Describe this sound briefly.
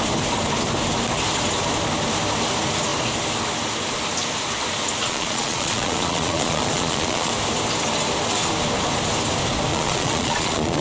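Rain from a thunderstorm falling steadily, a loud even hiss with no distinct thunderclap.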